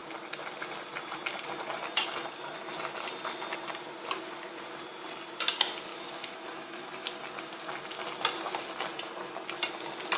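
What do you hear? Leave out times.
Pot of pork simmering steadily, with scattered sharp clicks and knocks.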